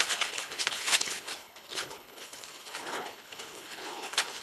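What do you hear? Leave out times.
Footsteps crunching through dry leaves and dead grass while climbing a slope, with the rustle of brushing past branches.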